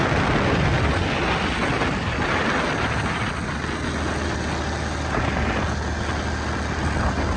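ATV engine running with a steady low hum under a broad rushing noise of surf and wind, growing a little quieter over the first few seconds.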